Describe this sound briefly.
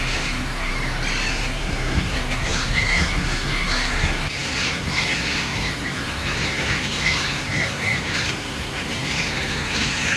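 A roosting flock of red-crowned parrots calling over one another in many short, overlapping calls. Among them are the juveniles' begging calls, a repeated 'caw caw caw' clucking.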